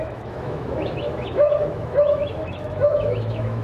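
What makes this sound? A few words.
dog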